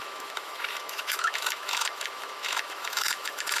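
Crisp crackling and scratching of a crusty sesame burger bun being handled and split open, with louder crackles about a second in and again near three seconds.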